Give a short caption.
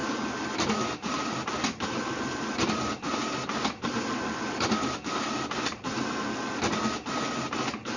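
Printer running continuously.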